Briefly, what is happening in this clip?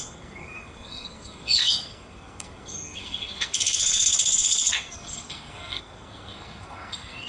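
Bird calls.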